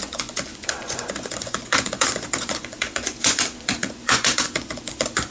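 Typing on a Dell XPS 14 (2024) laptop keyboard, whose keys have 1 mm of travel: a quick, uneven run of key clicks, with a few louder keystrokes in the middle.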